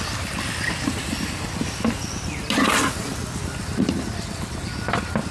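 Metal tongs clicking and knocking against a metal wok and tray as glazed fried chicken pieces are moved, a handful of sharp clicks with one brief scrape about two and a half seconds in.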